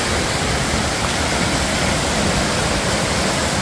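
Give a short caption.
Mountain creek rushing over boulders: a loud, steady wash of white water.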